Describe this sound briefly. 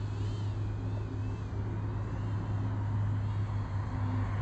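GEPRC Cinelog 35 FPV cinewhoop's motors whining in flight.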